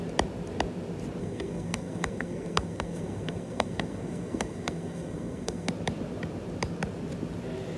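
Stylus tip tapping and clicking on a tablet's glass screen while handwriting a formula: irregular sharp ticks, about three a second, over a faint steady hum.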